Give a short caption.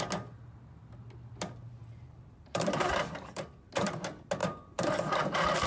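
Screwdriver bridged across the starter solenoid's terminals, snapping and crackling with sparks in a string of short bursts.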